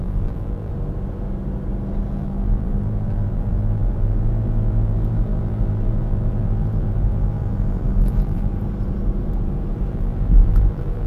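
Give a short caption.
A car driving along, heard from inside the cabin.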